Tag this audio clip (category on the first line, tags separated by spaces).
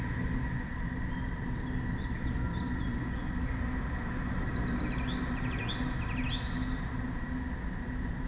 Soundscapes > Nature
weather-data data-to-sound raspberry-pi sound-installation natural-soundscape field-recording alice-holt-forest